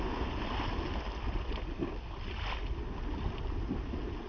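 Wind buffeting the microphone in a steady low rumble, with waves washing against the sea wall below.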